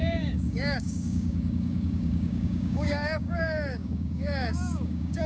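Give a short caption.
Motorcycle engines idling steadily.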